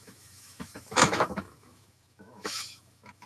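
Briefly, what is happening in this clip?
Handling noises as a dust mask and safety goggles are put on: scattered rustling and small knocks.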